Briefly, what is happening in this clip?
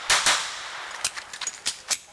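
Glock pistols firing fast.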